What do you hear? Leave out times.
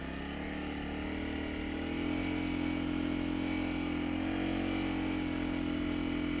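Honda CRF250 Rally's single-cylinder four-stroke engine running under load while riding through sand, its revs rising and falling with the throttle.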